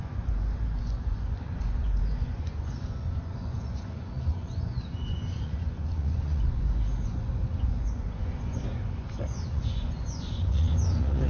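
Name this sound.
bird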